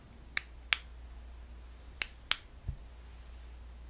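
Four faint, sharp clicks, two in the first second and two a little past the two-second mark, then a soft low thump, over quiet room tone.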